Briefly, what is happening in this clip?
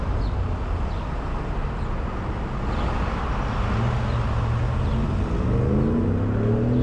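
Steady rumble of tyre and road noise from a moving car.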